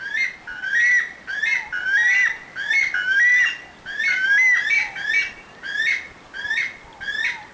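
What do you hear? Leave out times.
Weka calling.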